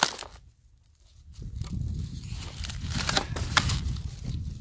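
Cardboard and plastic packaging rustling and crinkling as a well pump is unpacked by hand. Sharp crackles come just after the start and again about three seconds in, over a low rumble that starts about one and a half seconds in.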